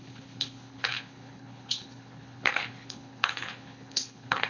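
Plastic LEGO bricks clicking and clacking as they are handled, set down on a hard tabletop and pressed together: about ten sharp, irregular clicks, several in quick pairs.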